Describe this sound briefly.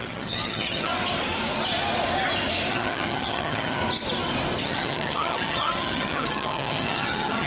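Basketball being dribbled on a hardwood gym floor.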